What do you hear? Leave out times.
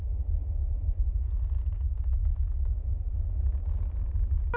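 A steady low rumble.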